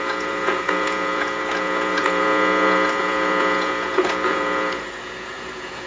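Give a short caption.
Steady electrical hum-buzz with many overtones, with scattered small clicks and knocks from handling the test leads.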